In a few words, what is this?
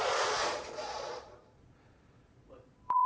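test tone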